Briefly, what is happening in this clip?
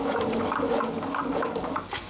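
Bernina sewing machine stitching slowly: after a few faint clicks.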